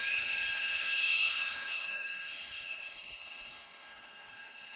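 A 30-plus-year-old 500 gph 12-volt submersible bilge pump, freshly cleaned of packed grease and broken belt debris, running with a steady motor whine while it pumps water out through its discharge hose. The whine rises briefly as the motor spins up, holds steady, eases somewhat after about two seconds, and stops abruptly at the end.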